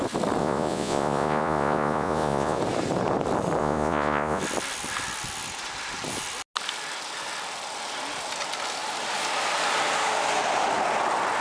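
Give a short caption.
Wind rushing over the microphone and road noise of a bicycle moving at speed.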